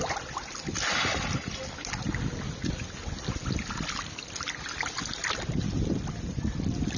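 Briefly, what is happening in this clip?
Water sloshing and splashing around a person wading waist-deep and working a bamboo polo fish trap down into the water.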